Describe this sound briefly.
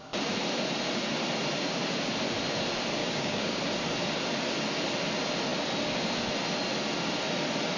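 F-35 Lightning II's F135 jet engine running, heard in several edited shots that cut abruptly between quieter and louder stretches, the loudest ones carrying a steady high whine over the rush of exhaust.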